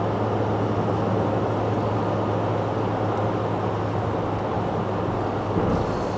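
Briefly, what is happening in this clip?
A car driving through a road tunnel, heard from inside the cabin: steady engine and tyre noise with a constant low hum.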